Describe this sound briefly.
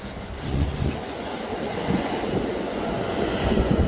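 An R211A New York City Subway train pulling into the station and braking to a stop. The wheels clatter over the rails, and the propulsion whine falls steadily in pitch as the train slows. A steady low hum follows while it stands.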